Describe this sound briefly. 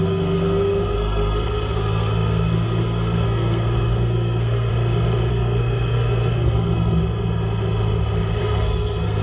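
Mini Stock dirt-track race car's four-cylinder engine running hard at speed, heard from inside the cockpit.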